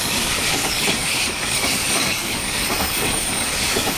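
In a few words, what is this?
freight train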